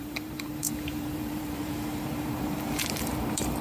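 A steady low hum with a low rumble under it, and a few small clicks, the two sharpest about three seconds in.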